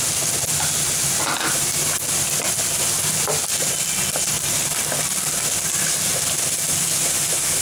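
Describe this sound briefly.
Chopped onion sizzling in a little hot oil in a nonstick pan, a steady hiss, with a few short knocks and scrapes of a wooden spatula stirring it.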